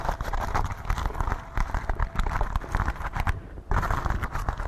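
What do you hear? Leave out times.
Heavy-duty aluminum foil crinkling and crumpling as hands fold and crimp it shut over a roast in a metal baking tray.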